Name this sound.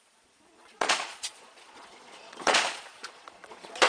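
handgun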